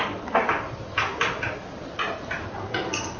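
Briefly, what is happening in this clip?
Chalk scratching and tapping on a blackboard in short, separate strokes as a diagram is drawn.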